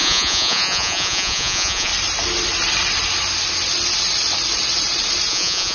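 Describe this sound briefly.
Spice-coated fish steaks sizzling in hot oil in a frying pan.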